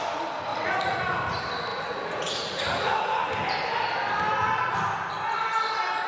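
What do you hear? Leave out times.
Basketball dribbling and sneaker footfalls on a hardwood gym floor under indistinct shouts and chatter from players and the bench, all echoing in a large hall.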